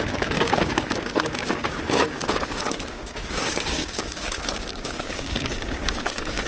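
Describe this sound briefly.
An electric mountain bike rolling over rocky trail: tyres crunching and clattering over stones, with a constant rattle of many small knocks from the bike.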